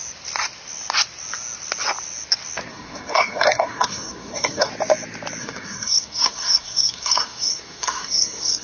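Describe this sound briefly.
Insects chirping in a fast, steady pulse, with irregular knocks and metallic clinks of a cooking utensil against a pot as food is stirred.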